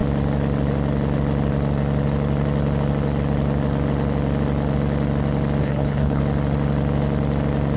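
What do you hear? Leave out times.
Fishing boat's inboard engine running steadily at a constant pitch under load while towing a sinking boat on a rope, with the wash of its wake.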